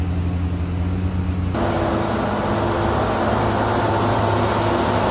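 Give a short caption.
Diesel engines of heavily loaded Tata trucks running with a steady low drone.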